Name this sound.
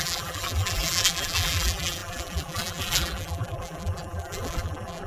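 plastic packaging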